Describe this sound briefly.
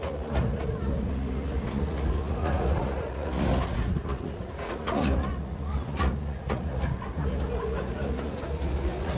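Sunkid-Heege Jungle Loop swing ride in motion, heard from the seat: a low rumble that swells and fades as the gondola swings, with scattered knocks and wind on the microphone.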